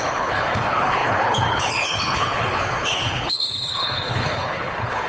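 Basketball dribbling on a gym floor during a game, with repeated low bounces and a few short high squeaks, the clearest about three and a half seconds in.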